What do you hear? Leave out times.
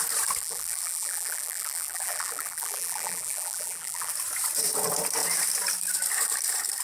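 Harvested fish thrashing and splashing in shallow water inside a net enclosure, with irregular slapping and sloshing of water.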